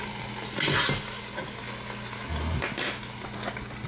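Ribeye steak sizzling on the hot metal of a Ninja Foodi as it is flipped, with a steady hiss and a sharp metal clink about a second in and another at about three seconds. The hiss cuts off suddenly at the end.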